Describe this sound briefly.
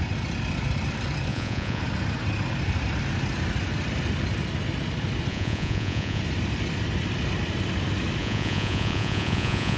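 Small tractor engines running steadily as a line of vintage and garden tractors drives slowly past, one after another.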